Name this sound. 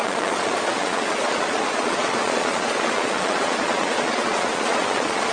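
rain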